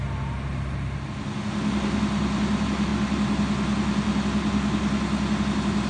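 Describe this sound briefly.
Fire engine's diesel engine running steadily with a constant hum.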